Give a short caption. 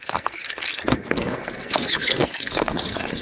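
Wooden toy train track and small toy trains clicking and clattering as they are handled and pushed on a hardwood floor, in irregular small knocks.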